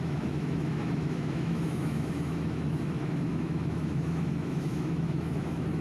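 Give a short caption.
A Nankai Koya Line electric commuter train running at speed, heard from inside the passenger car: a steady low rumble of wheels on rail.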